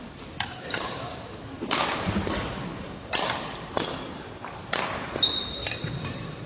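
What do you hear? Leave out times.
Badminton rally.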